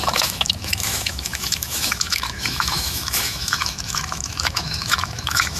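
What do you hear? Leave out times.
Pot-bellied pig eating pumpkin pie from a metal plate: chewing, with many short, sharp clicks coming irregularly throughout.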